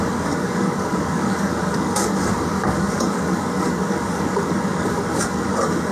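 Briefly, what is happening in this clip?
A few light clicks and knocks of small parts being handled on a workbench, over a steady low hum from a fan or appliance in the room.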